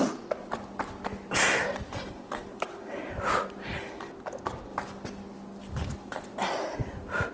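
A woman breathing hard through a set of walkouts: several sharp exhales, the longest about a second in, with small taps of hands and bare feet on an exercise mat, over a faint steady hum.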